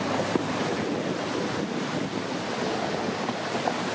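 Water splashing and rushing around a pickup truck as it drives through a shallow river, with wind noise on the microphone.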